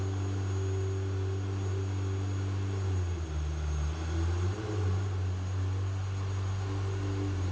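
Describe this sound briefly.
Ferrari F355's 3.5-litre V8 cold-starting.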